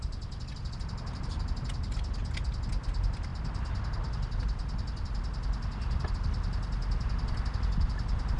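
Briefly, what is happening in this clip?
Outdoor ambience: insects chirring in a steady, rapid, high-pitched pulse over a low rumble, with a few faint clicks.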